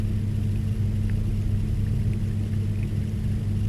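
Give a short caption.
Steady low hum, unchanging throughout, with a few faint scattered clicks, as picked up by a camera under the water of a fish pond.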